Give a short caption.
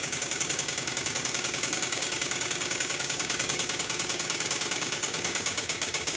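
Domestic straight-stitch sewing machine running fast and evenly as it stitches a straight seam through cotton cloth, a rapid steady clatter of needle and feed.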